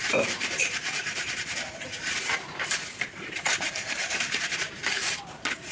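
Fingers rubbing crushed biscuit powder through a plastic sieve: soft, irregular scratching and rasping, with a few sharper scrapes.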